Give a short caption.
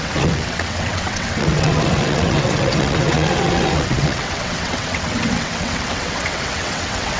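Steady, rain-like wash of water noise, with a scale RC crawler driving over wet leaves and twigs: a low drivetrain rumble comes and goes in stretches, with a few sharp clicks.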